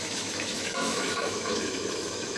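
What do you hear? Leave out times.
Prawns and glass noodles sizzling in a wok over a gas flame.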